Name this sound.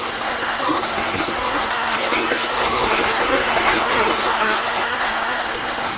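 running water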